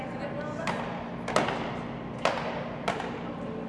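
Players high-fiving: about five sharp hand slaps spread through the few seconds, the loudest about one and a half seconds in, over a background of voices.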